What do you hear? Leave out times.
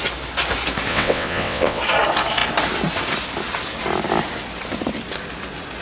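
Camera handling noise and footsteps as a handheld camera is picked up and carried through a motorhome interior.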